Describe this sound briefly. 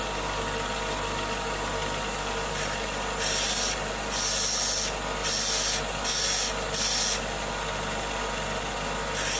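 Bench grinder running with a steady hum while a small piece of mother of pearl is pressed against the wheel in short strokes, each giving a brief harsh grinding hiss.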